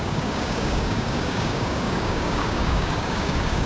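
Surf washing in over wet sand as a steady rushing hiss, with a low rumble of wind on the microphone.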